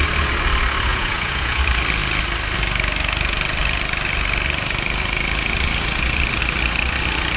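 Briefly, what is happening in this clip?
Go-kart engine running continuously at speed, heard from on board the kart, its pitch rising and falling through the corners.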